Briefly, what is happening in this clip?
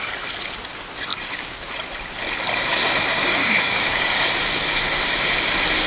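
Water rushing and spraying around a wakeboard as the rider is pulled up and planes behind the towboat.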